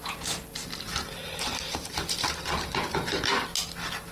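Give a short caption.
A knife and fork cutting through a baked chicken breast in a metal baking tray: irregular clicks and scrapes of the blade and tines against the pan, coming in several runs with quieter pauses between.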